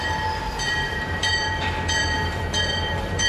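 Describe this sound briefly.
Diesel freight locomotive rumbling steadily as it approaches.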